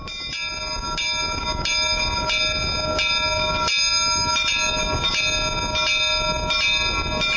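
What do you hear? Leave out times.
Russian Orthodox church bells rung from ropes, heard close up in the belfry.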